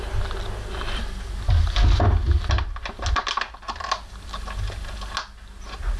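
Bearded dragon chewing an insect it has just been fed: a quick, irregular run of small clicks from about one and a half seconds in, with a low thump as it starts and one sharp click near the end.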